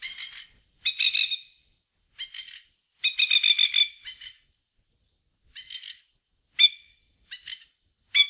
Coomba Park NSW, Australia - Magpie calling
Two magpies communicating from two locations less than 20 metres apart. Recording taken by the lake at Coomba Park using an M-Audio Microtrack II stereo recorder.
4 December, 01:00